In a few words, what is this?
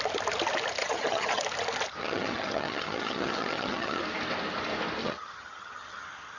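running water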